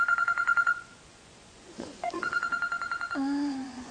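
Smartphone alarm ringing: a high, rapidly pulsing beep trill lasting about a second, sounding twice a couple of seconds apart. A low, drawn-out sleepy groan comes near the end.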